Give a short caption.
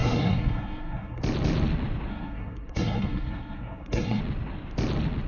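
Gunfire.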